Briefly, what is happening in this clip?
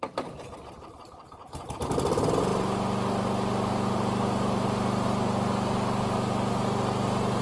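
Masport rotary lawn mower's small petrol engine, primed with lighter fuel poured through a hole drilled in the top, being started.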